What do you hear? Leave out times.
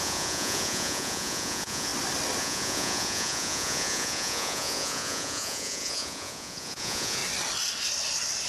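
Pressure washer running: its pump motor drones steadily under the hiss of the high-pressure water jet.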